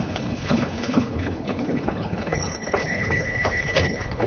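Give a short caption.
Small 10¼-inch-gauge steam locomotive running slowly over pointwork, steam hissing from low on the engine, with many sharp clicks as the wheels pass rail joints and points.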